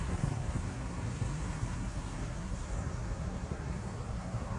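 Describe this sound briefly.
Steady street traffic noise from cars and motorbikes going past, mostly a low rumble.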